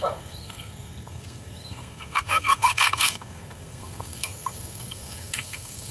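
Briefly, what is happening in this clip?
Kitchen knife chopping on a wooden cutting board.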